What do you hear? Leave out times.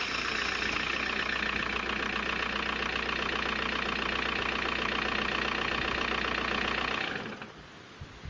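Toyota 2.0-litre D-4D diesel engine, turned over by a newly fitted 2.2 kW starter motor, starting promptly and idling steadily.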